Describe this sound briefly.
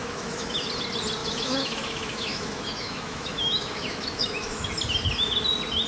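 Birds singing, many quick overlapping chirps and trills, with a faint steady low hum beneath them for a while.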